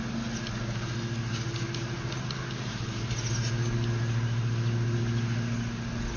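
A steady low engine hum that swells a little about halfway through and then eases, with faint light clicks.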